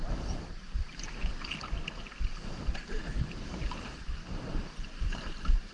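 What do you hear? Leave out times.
Kayak paddle dipping and splashing, with water lapping against the hull and a low rumble of wind on the microphone.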